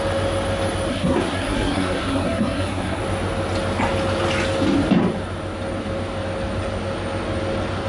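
Steady whir of a running fan with a low hum and a thin steady tone, broken by a few light knocks, the loudest about four and a half seconds in.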